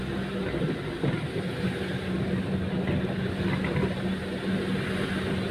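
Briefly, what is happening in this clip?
Town bus engine running, with road and traffic noise, heard from inside the moving bus.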